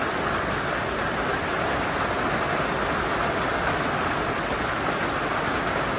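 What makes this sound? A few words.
rain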